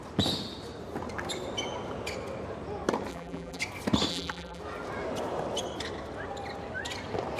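A tennis rally on a hard court: a racket strikes the ball several times, each hit a sharp crack a second or more apart, with short squeaks of shoes on the court between the shots.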